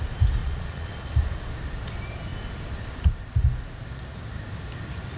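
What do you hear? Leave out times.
Steady high-pitched chorus of insects in the woods, with irregular low thumps and rumble on the microphone through the first two-thirds.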